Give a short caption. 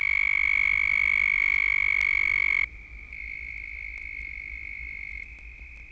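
Large breeding chorus of southern toads (Bufo terrestris), played back from a vinyl LP.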